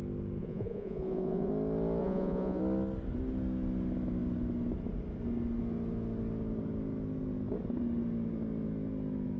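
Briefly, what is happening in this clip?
Aprilia Tuono V4 motorcycle's V4 engine under way, pulling up through the revs in two long rises with a sharp drop in pitch at each gear change, and shorter rev changes between stretches of steady running.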